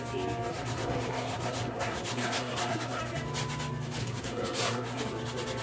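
Paintbrush bristles scrubbing against a stretched canvas in quick short strokes, a soft scratchy rubbing, over a faint steady hum.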